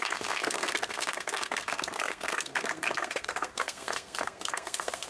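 A small group of people clapping, the claps thinning out near the end.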